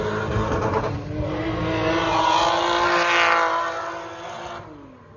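1970s and 80s touring race cars driving past at speed, their engines held at high revs. The engine noise fades as they pull away, and near the end the pitch drops sharply as the revs fall.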